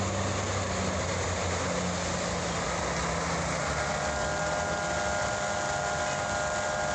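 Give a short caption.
Steady traffic noise from a wet city avenue: the hiss of tyres and engines of passing cars and trucks.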